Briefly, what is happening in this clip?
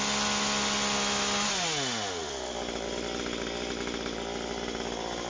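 Stihl MS 193 C two-stroke top-handle chainsaw running at high revs, cutting wood.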